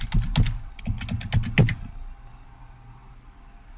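Computer keyboard keys being typed in quick succession, stopping about two seconds in, after which only a low steady hum remains.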